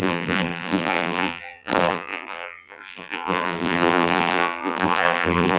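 Cardboard box and plastic-windowed packaging of a toy RC car being handled, rustling and scraping, with one sharp knock about one and a half seconds in.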